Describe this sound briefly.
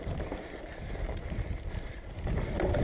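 Bicycle rattling over a rough trail on a fast descent, its tyres rolling and bumping on the ground in irregular louder surges.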